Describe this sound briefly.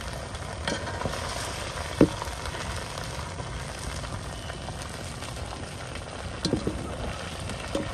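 Pieces of green-marinated chicken deep-frying in hot coconut oil, sizzling steadily while they are half cooked. A few short sharp clinks are heard as a wire-mesh skimmer scoops the pieces out of the pot.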